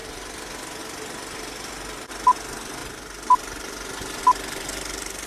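Film projector clattering steadily under a countdown leader's beeps: one short beep each second, three at the same pitch and a fourth higher, then everything cuts off suddenly.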